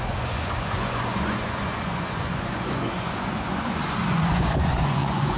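Street traffic dominated by an articulated city bus's diesel engine running as it moves along the road, a steady low hum whose pitch sits higher from about three and a half seconds in. A single short knock comes about four and a half seconds in.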